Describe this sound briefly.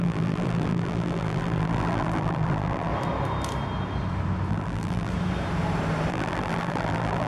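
Steady rumble of road traffic with a low engine hum, swelling and fading several times as vehicles pass.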